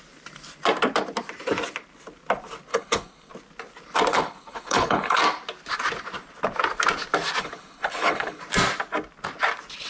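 A cover plate being pressed and slid into place over the stand screw holes on the back of a TV. Repeated light knocks, clicks and rubbing of hands and plate against the TV's back panel, with one sharp click about eight and a half seconds in.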